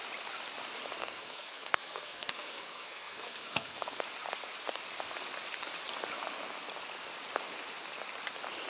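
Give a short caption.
Steady rain falling on the lake surface.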